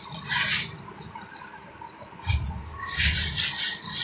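Bangles on a wrist jingling in short, repeated clinks as a hand rubs oil over a paratha on a hot tawa, with a few soft handling thumps.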